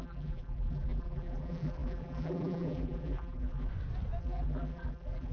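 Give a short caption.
Wind buffeting a helmet-mounted microphone in a steady low rumble, with a few faint distant voices now and then.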